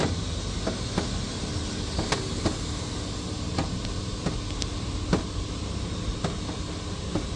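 Car-wash water heard from inside the car cabin: a steady hiss of spray on the body and glass, with irregular sharp ticks of drops and jets striking the roof and windows.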